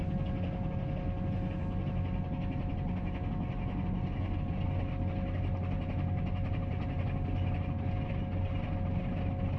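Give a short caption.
A ferry's engines droning steadily: a deep hum with a few steady higher tones over a rushing noise.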